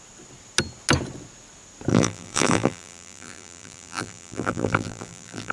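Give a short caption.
Scattered metal clinks and knocks as the rusty parts of an old mechanical floor jack are worked loose with pliers and handled.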